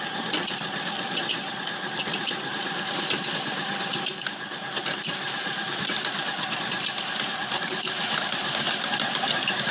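Bench-top laboratory mortar mixer running, its paddle churning a stiff cement mortar that holds bauxite and stainless steel fibre. A steady motor hum with frequent irregular sharp clicks and rattles as the mix knocks against the steel bowl.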